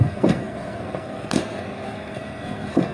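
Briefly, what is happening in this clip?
Cricket bowling machine firing tennis balls and a bat striking them.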